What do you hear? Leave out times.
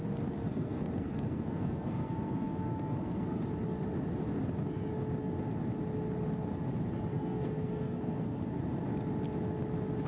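Cabin noise inside a Swiss Airbus A321-212 with CFM56 engines: a steady, loud rush of engine and air noise.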